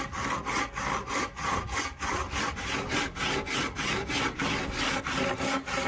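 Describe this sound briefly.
A hand saw cutting wood in quick, even back-and-forth strokes, the blade ringing with each stroke. It runs in two long bouts with a short pause between.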